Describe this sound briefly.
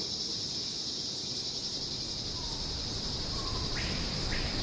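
Nature ambience.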